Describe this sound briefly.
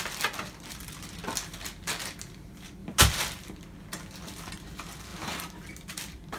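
Unpacking a cardboard box: clear plastic packaging bags crinkling and rustling as wrapped parts are pulled out and handled, with cardboard flaps scraping and a few sharp knocks.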